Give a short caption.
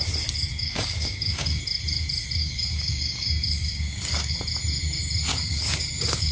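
Insect chorus chirring steadily at several high pitches, one of them pulsing rapidly, with scattered soft clicks.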